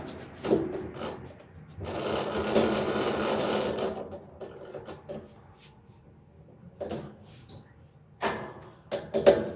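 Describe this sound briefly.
Handling noise and several sharp knocks as a steel bar is clamped into a metal lathe's three-jaw chuck.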